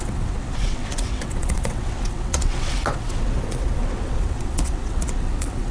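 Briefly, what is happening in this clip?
Typing on a computer keyboard: irregular key clicks coming in short bursts with pauses between, over a low steady hum.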